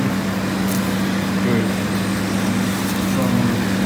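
Restaurant room tone: a steady low mechanical hum, with faint voices talking in the background.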